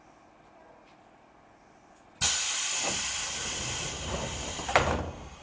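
Pneumatic door gear of a JR 205 series electric train venting compressed air as its sliding doors close. A sudden loud hiss starts about two and a half seconds in and lasts about three seconds, with a thud near the end, then fades.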